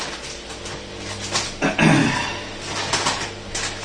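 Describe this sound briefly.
Plastic mailing bag crinkling and rustling as it is handled and cut open with scissors.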